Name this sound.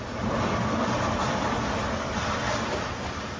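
wind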